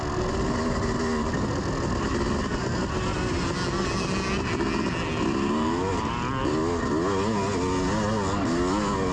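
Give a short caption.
1986 Honda CR500's two-stroke single-cylinder engine under hard riding, its pitch rising and falling again and again as the throttle is opened and shut.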